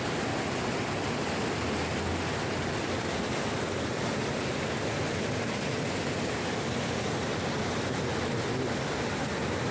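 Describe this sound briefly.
Fast mountain river rushing over rocks.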